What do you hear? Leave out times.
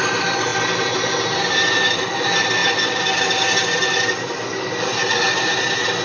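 Band saw cutting a curved line through a wooden board: the blade hisses through the wood over the saw's steady motor hum.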